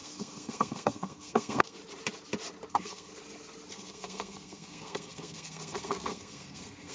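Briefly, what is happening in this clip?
Cloth wiping over a wooden table in short scratchy strokes, with a faint low steady hum underneath.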